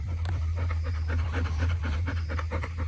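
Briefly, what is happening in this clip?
A dog panting quickly and faintly, over a low steady hum.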